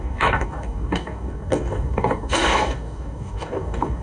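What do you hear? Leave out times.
Small cardboard box being handled and its seal cut with a small cutter.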